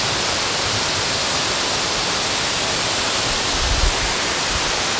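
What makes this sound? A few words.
creek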